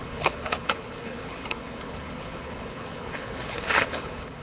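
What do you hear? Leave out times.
Honeybees buzzing steadily around a tiered wooden box hive.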